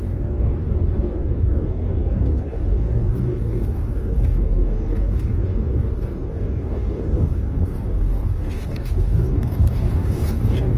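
Steady low road and engine rumble of a car cruising on a freeway, heard from inside the cabin.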